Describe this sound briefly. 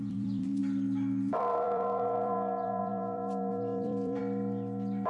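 Large bronze blagovest church bell of about two tonnes, rung by hand with a rope on its clapper.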